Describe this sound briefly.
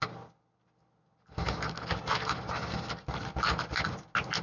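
A thin plastic pry card scraping and clicking in irregular bursts as it is worked under a glued-in MacBook Pro battery cell, cutting through adhesive strips softened with acetone.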